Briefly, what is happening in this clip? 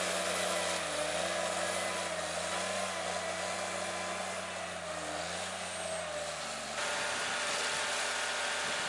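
Cat 584 forestry forwarder's diesel engine running steadily under load as the log-laden machine crawls over rough ground.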